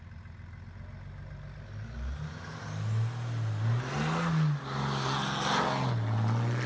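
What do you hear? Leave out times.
A 6.7 L Cummins turbo-diesel in a 2017 Ram 2500, tuned and deleted with a 5-inch straight pipe, runs at a steady low rumble.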